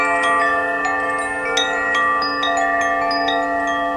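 Chimes ringing: many overlapping bell-like tones struck at uneven moments, each ringing on.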